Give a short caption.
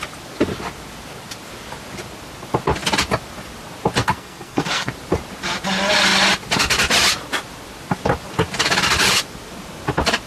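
Metal folding-table brackets being handled and worked by hand: scattered clicks, taps and scrapes of metal on metal and wood.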